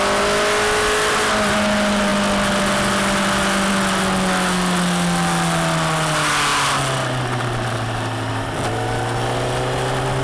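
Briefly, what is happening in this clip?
Motorcycle engine heard onboard at speed over heavy rushing wind noise.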